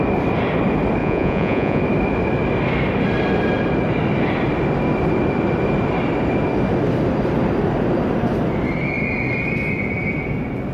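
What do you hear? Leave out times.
Moscow Metro train running past along the station platform, a steady rumble of wheels and running gear with a thin high whine.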